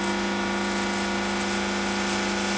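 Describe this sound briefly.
Hot-air rework station blowing on a surface-mount chip: a steady hum made of several held tones, with a faint airy hiss over it.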